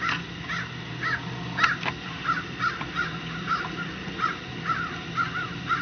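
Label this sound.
bird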